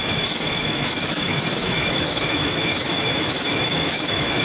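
Night insect chorus: a steady high trill with one insect chirping in short pulses about one and a half times a second. A few faint clicks sound over it.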